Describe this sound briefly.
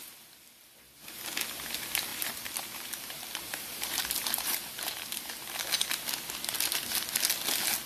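Clear plastic bag crinkling and crackling as hands squeeze it and tear it open to unwrap a set of clutch shoes.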